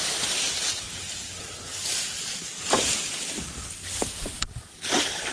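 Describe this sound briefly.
Leafy cut branches rustling and splashing in short bursts as they are handled and pushed over the side of a boat, with sharp knocks of wood against the hull.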